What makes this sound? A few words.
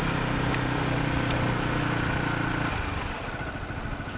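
engine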